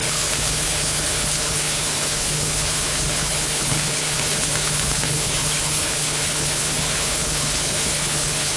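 Steady hiss with a faint low hum: the background noise of an old video recording, with no other sound standing out.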